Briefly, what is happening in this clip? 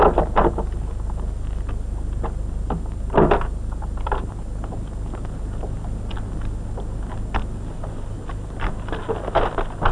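A few scattered knocks and thumps.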